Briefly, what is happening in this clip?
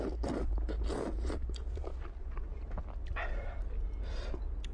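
Close-miked eating sounds: noodles in spicy broth being slurped into the mouth in drawn-out sucks, with wet chewing between them.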